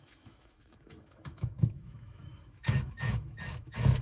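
Red Milwaukee cordless drill-driver running in several short bursts as it backs out the screws that hold the RV range in the counter. The loudest run comes between about three and four seconds in.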